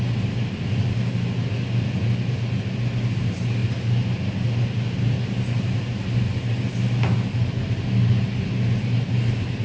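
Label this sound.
hum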